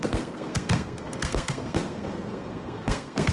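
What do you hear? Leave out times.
Aerial fireworks going off: a long, irregular run of sharp bangs and cracks from bursting shells.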